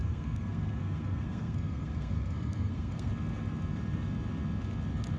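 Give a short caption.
Boeing 737's turbofan engines spooling up to takeoff thrust, heard from inside the cabin.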